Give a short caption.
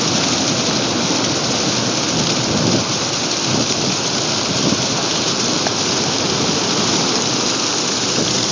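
Heavy surf breaking and washing over rocks.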